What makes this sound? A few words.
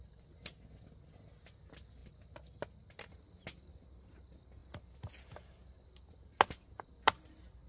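knocks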